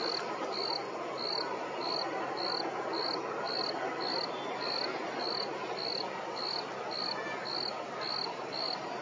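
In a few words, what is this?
cricket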